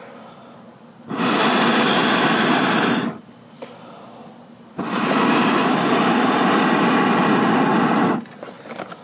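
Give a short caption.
A person blowing hard on smouldering charcoal in a grill to fan it into flame.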